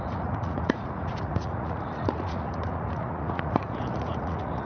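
Tennis balls being hit with rackets and bouncing on a hard court: a few sharp pops a second or more apart, over a steady background rush.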